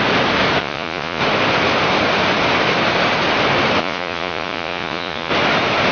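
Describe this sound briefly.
Mountain stream rushing over rocks and small cascades: a steady, unbroken water noise.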